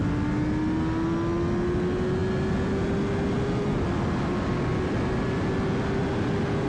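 Kawasaki Ninja sport bike engine pulling at steady revs, its pitch climbing slowly as the bike gains speed, with a small change about four seconds in. Steady wind and road noise run underneath.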